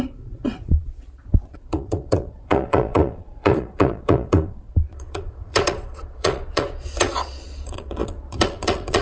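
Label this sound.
human voice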